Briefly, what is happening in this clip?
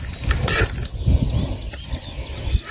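Fishing reel being wound in while a hooked wallago catfish is played on the line.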